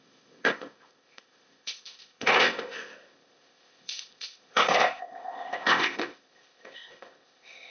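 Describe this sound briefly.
Small balls on a tabletop toy pool table batted about by a cat's paw: a string of sharp clacks as they hit each other and the cushions, with short rattling runs as balls drop into the pockets and roll down the ball return.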